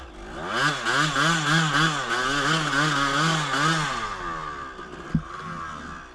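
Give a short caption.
Dirt bike engine revving up and down as the bike rides a rough trail.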